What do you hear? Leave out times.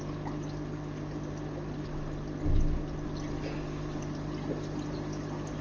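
Aquarium filter running: steady trickling and dripping water over a low electric hum.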